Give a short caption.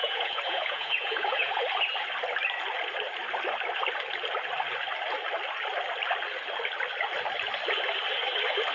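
Steady rush of flowing water, like a stream or small waterfall running into a pool.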